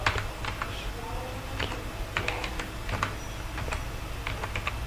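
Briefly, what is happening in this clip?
Computer keyboard being typed on.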